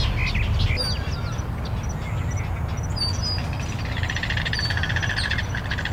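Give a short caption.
Wild birds calling in a wetland.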